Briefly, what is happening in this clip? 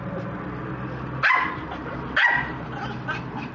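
Short, sharp barks, each dropping slightly in pitch, come singly and in pairs.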